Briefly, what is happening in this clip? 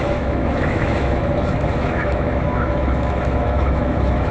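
Steady low rumble of wind buffeting the microphone, over a faint constant hum.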